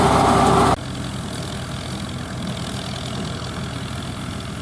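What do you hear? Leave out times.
Deutz D5006 tractor's diesel engine running under load while pulling a straw baler.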